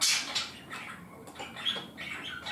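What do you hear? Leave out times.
Close-up mouth sounds of someone chewing a spoonful of vla (Dutch custard) dessert with fruit and crumbled bitterkoekjes (almond macaroons). It is wet munching with irregular crunchy clicks.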